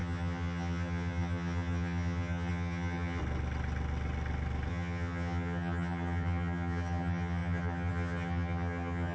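Compact diesel tractor engine idling steadily.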